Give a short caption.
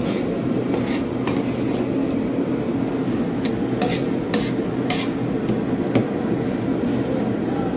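A metal spoon clanking against a large aluminium pot of chickpea curry as it is stirred, in scattered clusters of sharp knocks, over a steady low rumble.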